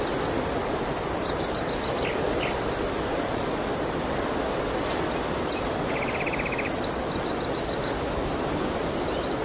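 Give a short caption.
Steady wind rushing across an open field of tall grass.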